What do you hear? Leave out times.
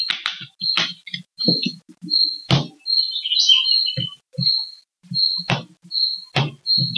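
Plastic clicks and knocks of a Huawei Y330 phone being handled with its battery out.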